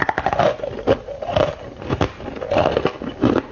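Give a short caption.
Hard ice chewed in the mouth close to the microphone.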